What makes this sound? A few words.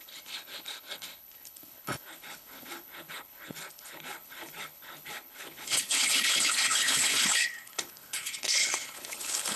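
hand saw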